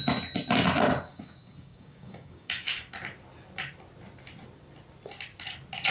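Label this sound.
bell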